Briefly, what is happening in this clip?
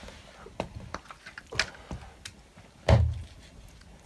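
Heavy knife chopping raw buffalo meat into big chunks on a chopping block.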